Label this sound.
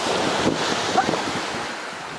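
surf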